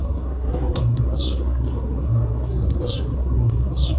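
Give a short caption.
European goldfinch chirping.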